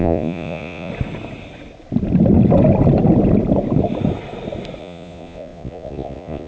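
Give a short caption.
Scuba diver's exhaled breath bubbling out of the regulator, heard underwater.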